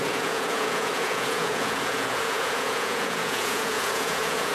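Honey bees buzzing in a steady, continuous hum around an opened hive while its frames are lifted out and inspected.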